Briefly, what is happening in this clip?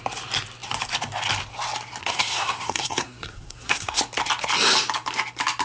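Close-miked chewing and mouth smacking of someone eating Dairy Queen Blizzard ice cream, with small clicks of a spoon.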